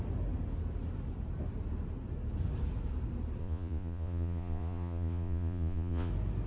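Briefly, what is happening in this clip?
Scania K230UB city bus heard from inside while driving: steady engine and road rumble under the ZF automatic gearbox's loud whine, which rises and falls in pitch as the bus speeds up and slows.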